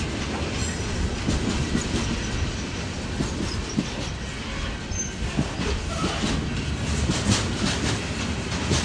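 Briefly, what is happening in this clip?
Freight cars of a manifest train rolling past close by: a steady rumble of steel wheels on rail, with repeated clicking over rail joints and brief high wheel squeals now and then.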